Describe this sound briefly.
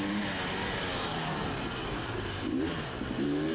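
Husqvarna TE300i two-stroke single-cylinder dirt bike engine under way, its pitch rising and falling over and over with the throttle, over a rough rushing noise.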